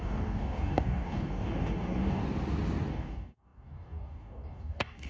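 Steady rushing noise that cuts off suddenly about three and a half seconds in. About a second in there is a single sharp metallic clack of a steel petanque boule, ringing briefly, and near the end another sharp knock.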